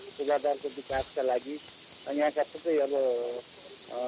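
A person speaking over a steady background hiss, with one brief knock about a second in.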